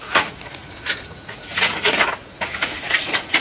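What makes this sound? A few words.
firewood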